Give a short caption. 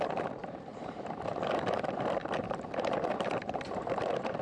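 Ride noise picked up by a camera on a slowly moving bicycle.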